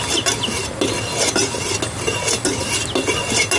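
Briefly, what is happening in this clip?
Kitchen knife cutting raw meat on a wooden cutting board.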